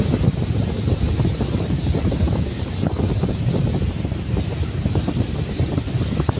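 Wind buffeting the microphone in a steady low rumble over the wash of sea waves breaking around rocks.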